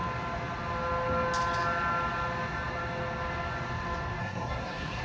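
Outdoor tornado warning siren holding a steady tone, swelling louder about a second in and then easing back, over a low rumble; it is a routine test, not a warning.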